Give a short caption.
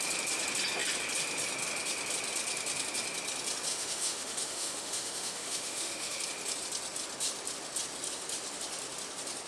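Providence and Worcester freight train's diesel locomotives running as the train passes and draws away, with its wheels rattling over the rails.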